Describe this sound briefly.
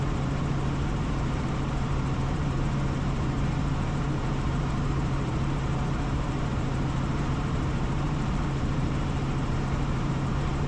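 Helicopter in flight: a loud, steady drone of engine and rotor with a strong low hum that never changes.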